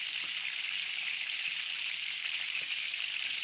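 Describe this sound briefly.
Whole quail deep-frying in hot oil: a steady sizzle.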